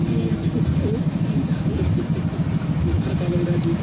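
Hitachi crawler excavator's diesel engine running steadily under load as the boom and bucket move, a continuous low rumble with a fast flutter.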